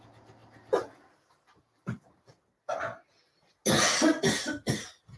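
Sewing machine stitching with a steady hum that stops about a second in, followed by a person coughing several times, the loudest coughs about four seconds in.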